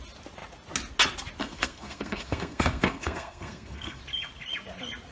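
Scattered sharp knocks of backyard cricket play, ball striking bat and the concrete path, with footsteps. About three and a half seconds in, a quick run of short high chirps from a bird.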